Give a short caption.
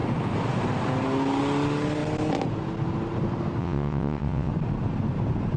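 Mercedes-AMG CLA 45 Shooting Brake's turbocharged four-cylinder engine driving at speed under steady road and wind noise.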